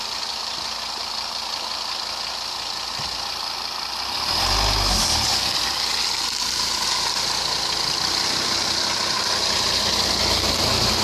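Engine of a first-generation Mercedes-Benz Sprinter van running as it drives slowly out through tall grass. A low engine rumble swells about four seconds in, then grows again near the end as the van comes close.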